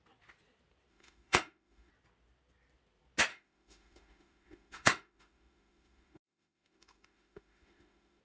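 Three sharp hammer blows, a little under two seconds apart, setting the axe head onto its wooden handle. Faint small clicks follow.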